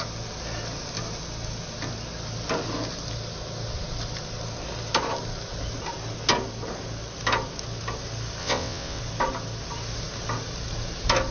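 Steaks and bratwurst sizzling on a hot gas grill while being turned with metal tongs, with scattered sharp clicks of the tongs against the meat and grate.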